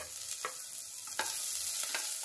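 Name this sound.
frying onions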